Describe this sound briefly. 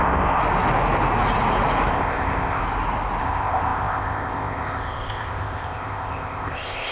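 Outdoor background noise, a steady rushing hiss that fades gradually, with a few faint high bird chirps over it.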